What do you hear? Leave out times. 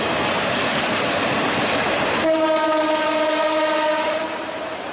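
A Bangladesh Railway diesel-electric locomotive and its coaches run past, the engine and wheel noise on the rails growing louder as the train draws near.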